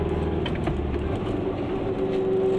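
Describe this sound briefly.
Goggomobil's small air-cooled two-stroke twin engine running steadily while the car drives along.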